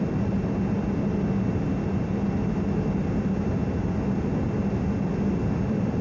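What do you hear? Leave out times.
Boeing 787-9's Rolls-Royce Trent 1000 turbofan engines heard from inside the passenger cabin at cruise altitude: a loud, steady, unchanging jet engine and airflow hum, strongest in the low range.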